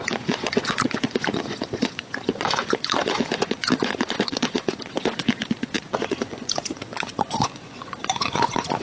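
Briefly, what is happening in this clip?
Close-miked crunching and chewing of baked clay diya pieces and chalky white clay: crisp, irregular crunches that come in clusters with short quieter pauses.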